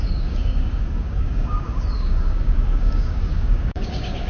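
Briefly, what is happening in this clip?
Outdoor ambience of birds calling, with a few short downward-sliding whistles, over a low steady rumble.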